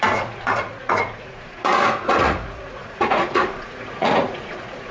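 Flat metal spatula scraping and knocking against an aluminium karahi while stirring a curry: about eight clinks at uneven intervals, the loudest about two seconds in.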